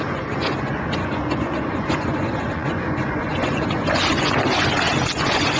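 A steady rush of wind and water against the boat. About four seconds in, a shark thrashes at the surface right beside the hull, a burst of splashing with a sharp slap of water near the end.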